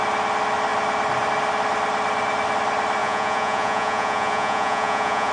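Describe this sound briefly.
The motor of a wood-densification press running with a steady, many-toned electric hum.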